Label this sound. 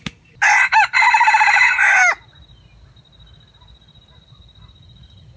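rooster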